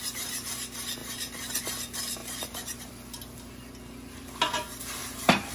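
Wire whisk beating a butter-and-flour roux with chicken stock in an aluminium saucepan to work out the lumps: rapid scraping strokes against the pan with a light sizzle, easing off about three seconds in. Two sharper metallic clinks of whisk on pot come near the end.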